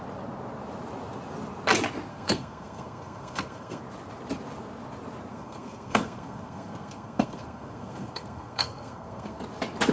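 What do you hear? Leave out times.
Irregular sharp clicks and clacks.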